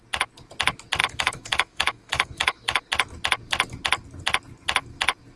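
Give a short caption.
Computer keyboard typing.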